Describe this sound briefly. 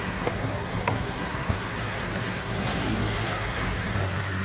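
Steady low rumble of road traffic, with a few sharp knocks of a meat cleaver on a wooden chopping block.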